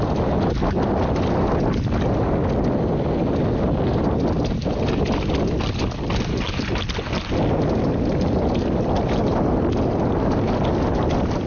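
Mountain bike riding fast down a rough dirt and stone trail: tyres crunching over loose ground and the bike rattling over bumps in a dense, constant clatter.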